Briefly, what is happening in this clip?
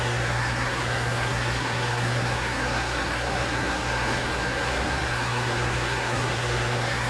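A steady machine hum with a strong low tone and a few fainter steady tones above it, over an even hiss, unchanging throughout.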